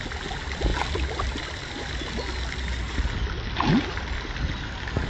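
Light splashing and trickling of water in a trout pond where fish are rising to feed, with a steady low wind rumble on the microphone and scattered small ticks.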